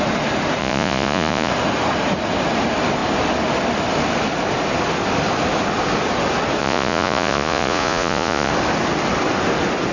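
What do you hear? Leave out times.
Steady rushing and churning of water in an aerated activated-sludge reactor, its surface stirred up by the aeration, with water spilling over the discharge weir.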